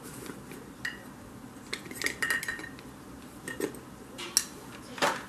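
Scattered light clicks and clinks of small hard objects being handled, a few close together about halfway through and the sharpest one near the end.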